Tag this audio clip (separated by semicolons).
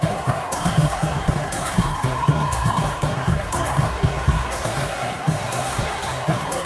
Ambience; Ambient; Atmo; Club; Dance; effect; FX; Peoples; Reverb